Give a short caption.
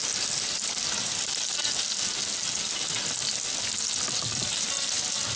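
Flour-dredged small bream (silver bream) frying in oil in a large aluminium pan over a campfire.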